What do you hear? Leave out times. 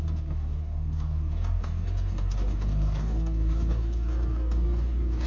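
Jeep engine running while driving on a dirt road, heard from on board.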